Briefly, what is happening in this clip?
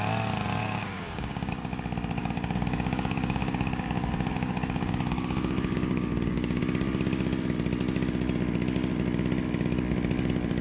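Stihl MS170 two-stroke chainsaw with a freshly fitted big-bore kit, pull-started with several quick pulls on the starter cord.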